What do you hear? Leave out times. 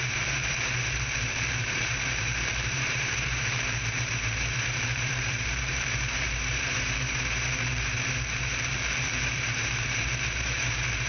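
Piper Saratoga's six-cylinder piston engine and propeller running at a steady, unchanging drone as the plane climbs out after takeoff, heard from a camera mounted outside on the airframe.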